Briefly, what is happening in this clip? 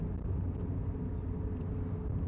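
A motor vehicle's engine drones steadily, heard from inside the vehicle while riding.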